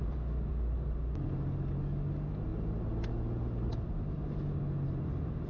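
Vehicle engine running under load while driving over sand, heard from inside the cab: a steady low drone whose pitch steps up about one and a half seconds in. Three brief clicks or rattles cut through it partway along.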